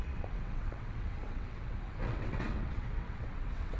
Kongjiang Road, Yangpu District - Walking on the road
Walking on the road, Follow the footsteps, Line through a variety of shops, Traffic Sound, Binaural recording, Zoom H6+ Soundman OKM II